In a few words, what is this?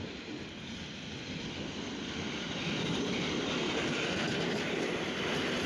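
train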